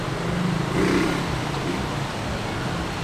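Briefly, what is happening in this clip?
Street ambience in a narrow lane: the low running hum of a motor scooter and a car engine.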